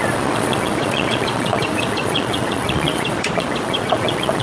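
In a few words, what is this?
bird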